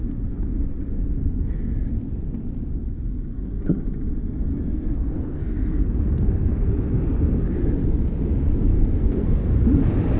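Wind buffeting the microphone and tyre rumble from a Delfast Top 3.0 electric e-bike riding fast on pavement, building slightly as it gains speed. A single sharp click about three and a half seconds in.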